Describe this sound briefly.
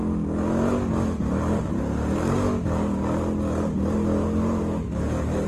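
Quad bike (ATV) engines revving hard as they climb a rough, muddy trail, the engine pitch rising and falling with the throttle.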